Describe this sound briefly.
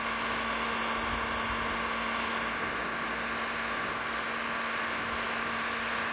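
Cordless battery heat gun running steadily, its fan motor blowing hot air onto a chainsaw crankcase to heat the crank bearing seat before the bearing is knocked out. A steady whir with a constant hum.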